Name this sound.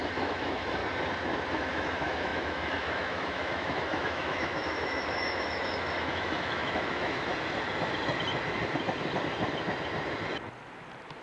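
passenger train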